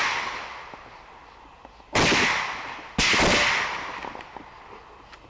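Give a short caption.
Rifle shots fired at a group of hogs.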